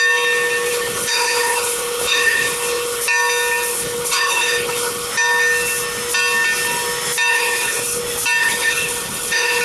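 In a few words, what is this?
locomotive bell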